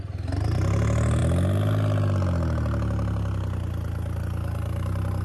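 John Deere tractor's diesel engine running, heard from the driver's seat. About half a second in it gets louder and its pitch rises and falls over a couple of seconds, then it settles into a steady run.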